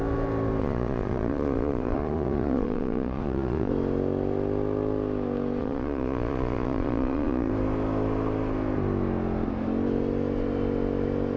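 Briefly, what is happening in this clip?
Aprilia Tuono 1000R's 60-degree V-twin engine heard from on board at speed, its pitch climbing under acceleration and falling back again and again, with several sharp drops as it shifts gear. Wind rushes over the microphone throughout.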